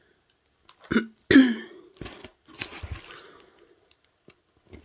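Handling of a diamond painting canvas and its thin plastic cover film: a few sharp clicks and crackles, the loudest about a second and one and a half seconds in, then scattered crinkling and rustling.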